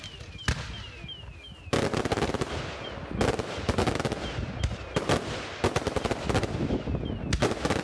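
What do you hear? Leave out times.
Daytime ground-level firecracker battery (batteria sanseverese) going off: a dense, rapid crackle of bangs like machine-gun fire.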